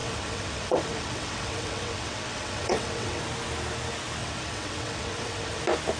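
Chess pieces set down on a chessboard by hand: three sharp clacks about two seconds apart, the last followed at once by a lighter tap, over a faint steady hum.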